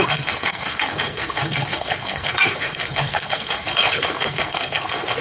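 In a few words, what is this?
knife chopping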